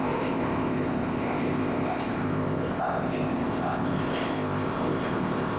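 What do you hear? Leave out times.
JR West 117 series 7000-subseries electric multiple unit ('WEST EXPRESS Ginga') rolling slowly into a station platform and drawing to a stand, with a steady running and rolling noise from the train. A crowd chatters throughout.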